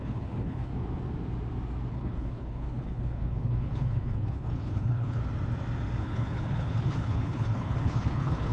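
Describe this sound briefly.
Steady road traffic noise with a constant low engine hum under it.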